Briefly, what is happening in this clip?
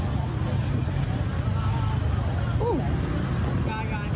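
Steady rumble of street traffic, with voices chattering in the background.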